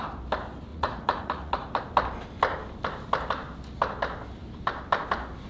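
Chalk writing on a blackboard: a quick, irregular run of sharp taps and short scratches, several a second, as letters are chalked.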